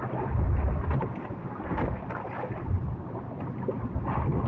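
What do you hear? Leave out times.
Small fishing boat's engine running steadily, with scattered knocks and handling noises from gear on the boat.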